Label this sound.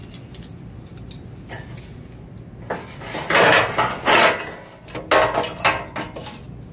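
sheet metal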